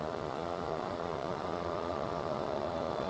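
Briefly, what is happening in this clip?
An electric-locomotive-hauled passenger train pulling into the station and slowing, its wheels rumbling.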